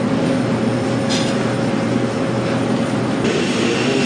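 Steady low background noise, with no clear single source; it turns brighter and hissier about three seconds in.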